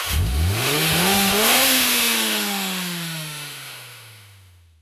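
Engine revving: its pitch climbs steeply over about a second and a half, then winds down slowly and fades out.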